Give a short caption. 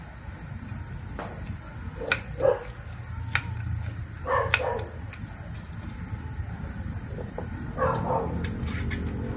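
Crickets chirping in a steady high trill, over scattered clicks and light knocks of small gun-receiver parts being handled and fitted by hand.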